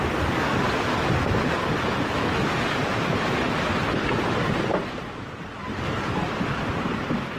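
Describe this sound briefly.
A large vehicle driving slowly over a rocky, gravelly riverbed track.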